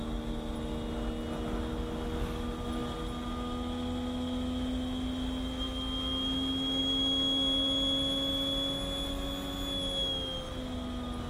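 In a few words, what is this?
race car engine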